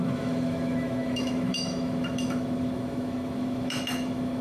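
Long metal bar spoon stirring sugar syrup in a glass mason jar, clinking lightly against the glass about six times, each clink with a brief ring. A steady low hum runs underneath.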